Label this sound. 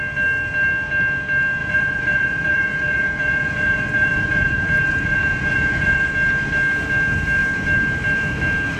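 level crossing bell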